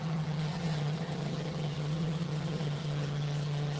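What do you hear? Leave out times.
Modified, turbocharged, straight-piped six-cylinder diesel engine of a John Deere 4020 pulling tractor at full throttle, dragging the weight sled. It runs loud and steady.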